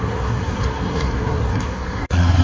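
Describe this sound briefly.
CSX diesel locomotive running as it slowly pulls tank cars and a caboose around a sharp curve, its engine a steady low hum, with wheel flanges squealing in sliding tones and scattered sharp clicks from the wheels on the rails.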